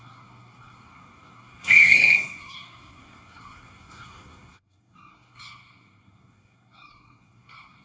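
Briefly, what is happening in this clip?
Gulls calling in harbour ambience.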